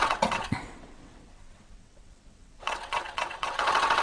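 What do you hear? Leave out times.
Typical industrial overlocker (serger) stitching a three-thread overlock along the edge of knit fabric.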